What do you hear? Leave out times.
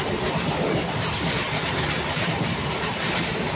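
Train coaches rushing past close alongside on the adjacent track, heard from the open window of a moving train: a loud, steady rush of air with clattering wheels on rail joints.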